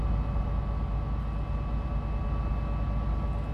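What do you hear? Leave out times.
MAN NL313 city bus's diesel engine running steadily on the move: a constant low rumble with a few steady whining tones above it.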